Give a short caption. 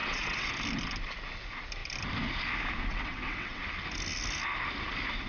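Water rushing and splashing along the hull of a small Walker Bay 10 sailing dinghy under way, with a steady rumble of wind on the microphone and a few brief sharper splashes.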